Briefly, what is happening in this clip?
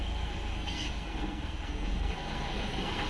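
Tata 407 SFC CNG truck's engine running at idle with a steady low drone, in gear with the clutch released to test a newly fitted clutch plate.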